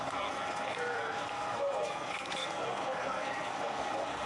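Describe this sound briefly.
Fire engines running at a fire scene.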